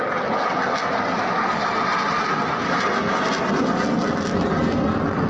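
Jet engine noise of a display jet flying overhead: a steady rushing sound.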